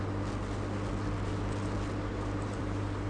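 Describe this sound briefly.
A steady low electrical hum with even hiss, like the background noise of a computer recording, with a few faint ticks.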